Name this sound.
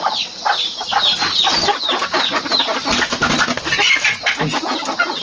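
chicken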